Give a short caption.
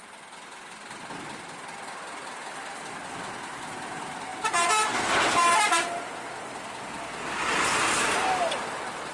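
Road traffic going by.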